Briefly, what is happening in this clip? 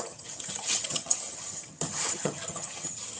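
Cardboard carton being opened by hand: flaps and inner cardboard pieces lifted and folded back, giving a few short scraping rustles and knocks.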